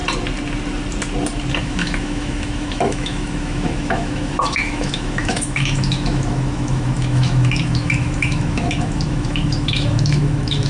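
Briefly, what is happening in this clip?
Whole boiled eggs shallow-frying in oil in a nonstick pan: scattered pops and crackles of spitting oil, with a metal utensil clicking against the pan as the eggs are turned. A steady low hum runs underneath.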